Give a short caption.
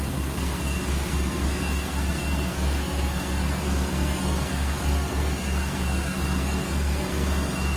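Homebuilt twin-engine light aircraft's engines and propellers running steadily in flight, heard from inside the cockpit.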